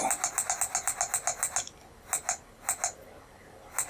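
A quick run of sharp clicks, about eight a second for nearly two seconds, then a few scattered single clicks. This is the right-arrow key of a TI-84 emulator being pressed over and over to step a trace cursor along a graph.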